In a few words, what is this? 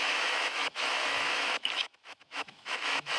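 audio hiss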